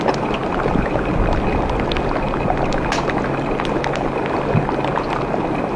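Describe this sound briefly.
Steady water sloshing under a low, even machinery-like hum, with scattered faint clicks.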